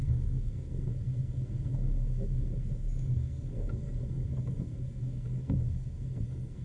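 Steady low wind noise buffeting the microphone, with a few short knocks about five and a half and six and a half seconds in.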